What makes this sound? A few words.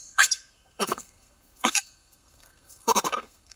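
monkey chewing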